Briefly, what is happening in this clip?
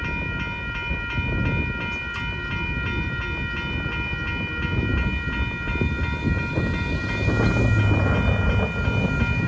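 Railroad grade-crossing warning bell ringing steadily over the rumble and clatter of the last cars of an intermodal freight train.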